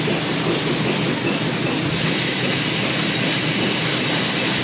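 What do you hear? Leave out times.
Bacon frying in a pan on a gas burner: a steady sizzle with crackling, over a low steady hum.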